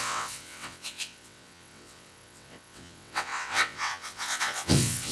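Scissors cutting through a small sheet of paper: a brief rustle and two light clicks, then a run of quick crisp snips starting a few seconds in. A dull thump near the end is the loudest sound.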